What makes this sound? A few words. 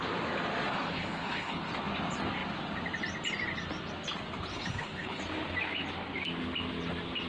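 birds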